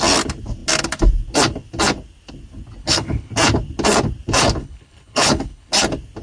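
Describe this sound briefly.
Ratchet wrench with a 7 mm socket clicking in quick repeated strokes as the bolts at the top of a Ford F-150's instrument cluster bezel are loosened.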